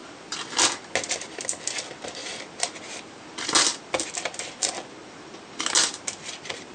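Small plastic dice clicking against each other and onto a tabletop as they are handled and counted: a few sharp clicks, one every second or two, with lighter taps in between.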